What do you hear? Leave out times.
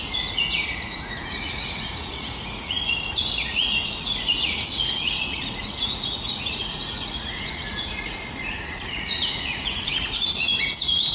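A flock of small finches twittering, with many short overlapping chirps and trills that never let up.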